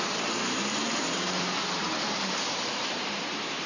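A Toyota HiAce van driving past on a wet street, its engine hum and tyre noise swelling about a second in and then fading, over steady city traffic noise.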